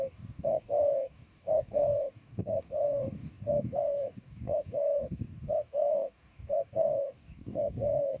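Spotted doves cooing: a quick, unbroken run of short coos, about two a second, often in pairs, as two doves square up to each other.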